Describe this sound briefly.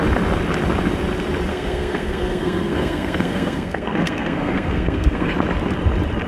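Wind rushing over an action camera's microphone on a mountain bike descending a dirt trail, with steady tyre noise and scattered knocks and rattles from the bike over bumps.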